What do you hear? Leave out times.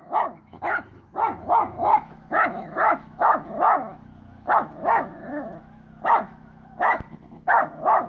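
Jack Russell terrier barking over and over in quick runs of short, sharp barks with brief pauses between: alarm barking at an unfamiliar robotic lawn mower.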